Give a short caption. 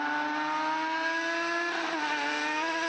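Two-cylinder two-stroke engine of a riding mower running through a single expansion-chamber pipe and being revved.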